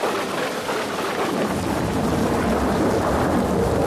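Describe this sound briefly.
Steady rain hiss.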